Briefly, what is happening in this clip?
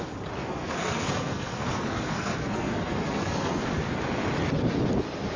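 Wind rushing over the microphone while skis hiss and scrape over groomed, packed snow on a downhill run, the noise swelling and easing with the turns.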